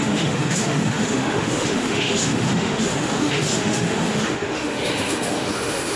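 Tap water running into a bathroom washbasin and splashing as a child rinses his hands and toothbrush under the stream, with a few brief louder splashes.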